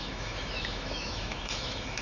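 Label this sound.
screwdriver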